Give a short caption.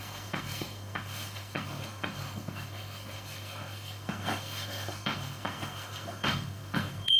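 Chalk writing on a green chalkboard.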